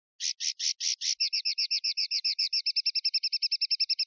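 Common linnet vocalising: a series of short repeated high notes, starting about half a second in at about five a second and speeding up into a fast, even trill of about ten a second.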